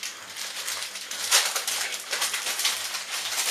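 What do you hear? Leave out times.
Bosch Logixx WAS32461GB front-loading washing machine going into its inter spin after a rinse: the drum speeds up toward 400 rpm, with wet laundry and water swishing and spattering inside.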